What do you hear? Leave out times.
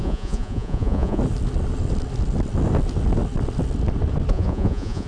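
Loud wind buffeting on the microphone of a moving bicycle, a constant low rumbling roar with a few sharp knocks.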